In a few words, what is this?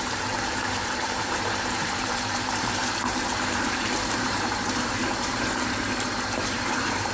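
boiling sauce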